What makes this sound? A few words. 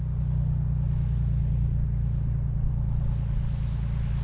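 aircraft engine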